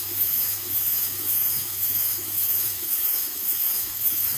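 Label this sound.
moka pot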